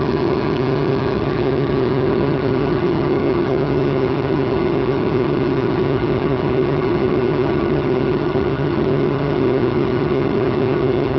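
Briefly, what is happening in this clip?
Airliner cabin noise during the climb after takeoff: the engines give a loud, steady drone with a strong constant hum running through it.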